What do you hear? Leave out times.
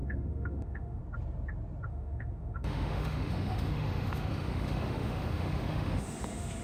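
Inside a car.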